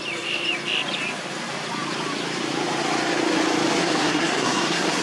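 A few short high chirps, then a steady engine hum that swells to its loudest about three and a half seconds in and eases off slightly: a motor vehicle passing.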